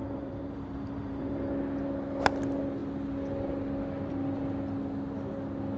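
An iron striking a golf ball off the turf: a single short click about two seconds in, over a steady low hum.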